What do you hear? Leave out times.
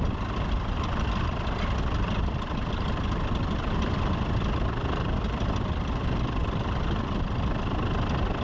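Engine running steadily under heavy, uneven wind rumble on the microphone.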